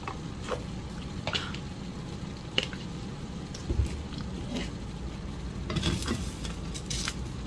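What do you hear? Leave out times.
Eggs frying in a pan, a faint sizzle with scattered small pops.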